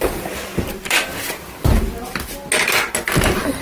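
Scattered clicks, knocks and rubbing from a phone being handled close to its own microphone, with a few sharper knocks about a second in and again between two and three and a half seconds.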